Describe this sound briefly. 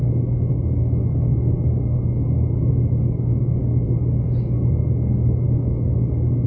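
Hotel-room air conditioner running with a steady low hum. The unit keeps running even when switched off.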